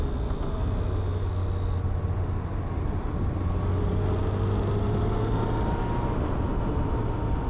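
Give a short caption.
1999 Suzuki Hayabusa's inline-four engine running at road speed, mixed with heavy wind rush on the helmet microphone.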